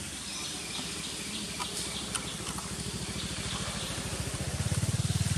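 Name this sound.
ambience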